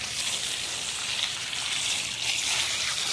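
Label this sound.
garden hose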